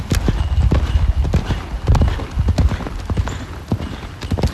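Hoofbeats of a horse cantering on soft arena sand, a steady uneven run of dull thuds, with a brief hiss near the end.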